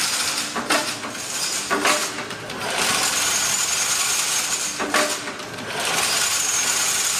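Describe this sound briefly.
Automatic chain-link fence weaving machine running.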